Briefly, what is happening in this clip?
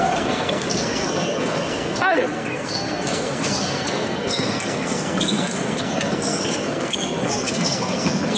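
Fencing footwork in a large hall: shoes squeaking and stamping on the piste.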